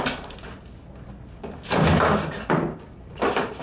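Bumps and clatter of a man moving hurriedly about a room and dropping into a wheelchair. The loudest clatter comes about two seconds in, followed by a few smaller knocks.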